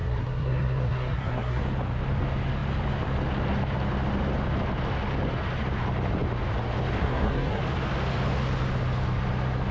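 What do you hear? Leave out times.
ATV engine running steadily as the machine is ridden, with wind buffeting the microphone.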